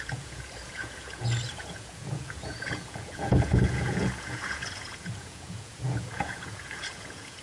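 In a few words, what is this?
kayak paddle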